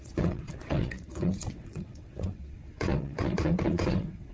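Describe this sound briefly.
Wooden spatula stirring diced bottle gourd in coconut milk in a metal pot: irregular wet scrapes and knocks against the pot.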